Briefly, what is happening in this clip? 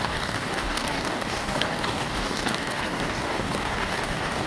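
Braised pollack, vegetables and chili sauce simmering in an open pot, a steady dense sizzling and bubbling as the sauce reduces.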